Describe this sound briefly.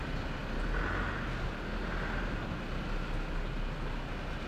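Land Rover Discovery 2's Td5 five-cylinder turbodiesel engine running at low speed as it wades through shallow water.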